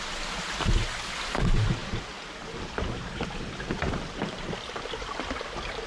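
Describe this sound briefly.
Irregular footsteps and knocks of people walking down a trail, over a steady rushing noise, with low rumbles of wind on the microphone.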